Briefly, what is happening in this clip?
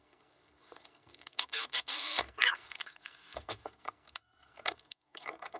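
Workshop tool sounds: a few sharp clicks.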